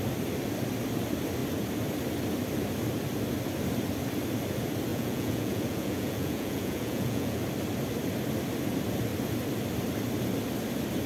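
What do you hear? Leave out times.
Steady rushing of a small waterfall and rapids pouring into a river pool, an even, unbroken noise.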